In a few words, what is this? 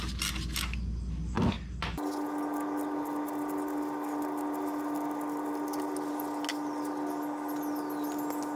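ratchet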